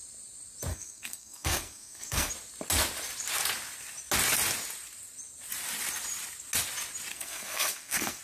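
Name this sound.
knocking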